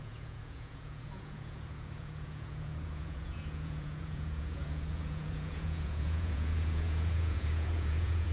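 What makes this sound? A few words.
vehicle engine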